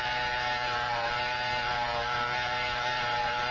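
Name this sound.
hair clippers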